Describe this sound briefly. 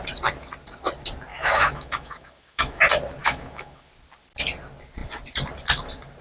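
Close-up chewing of people eating curry and rice by hand: a quick, irregular run of short clicks, broken by a few brief pauses.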